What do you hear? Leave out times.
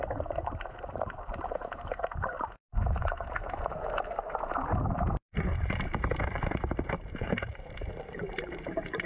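Underwater sound picked up by a camera in the water.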